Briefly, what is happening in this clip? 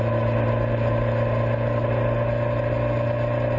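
Motorcycle engine running under way, heard from a camera mounted on the bike, its pitch climbing as it accelerates.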